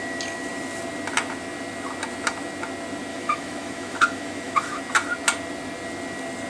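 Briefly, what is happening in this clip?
Steady whirring hum of running lab equipment with a thin high whine, under scattered small clicks and knocks as a scientific camera is handled and fitted onto a C-mount port.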